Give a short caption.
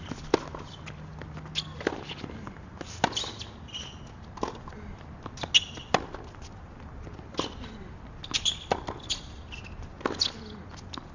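Tennis rally on a hard court: racket strikes and ball bounces going back and forth, with players' shoes scuffing and squeaking on the court.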